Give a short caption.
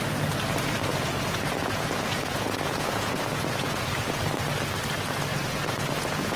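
Heavy rain falling steadily, with many close drops landing as sharp individual ticks.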